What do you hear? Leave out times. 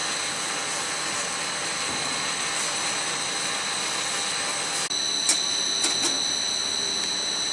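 FTPEG 1000 compound bubble film machine running.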